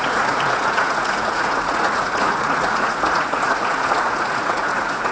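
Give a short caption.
Audience applauding.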